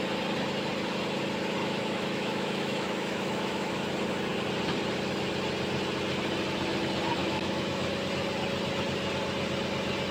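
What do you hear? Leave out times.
Sawmill bandsaw's drive engine running steadily at an even pitch.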